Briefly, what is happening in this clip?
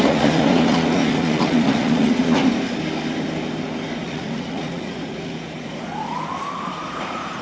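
Heritage passenger train passing close by, coach wheels clattering over the rail joints, with the rear Class 73 electro-diesel locomotive going past on its diesel engine. The sound is loud and steady.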